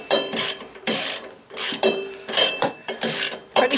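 Metal parts of a new log splitter being handled and fitted during assembly: irregular clicks, clinks and short scrapes, two or three a second.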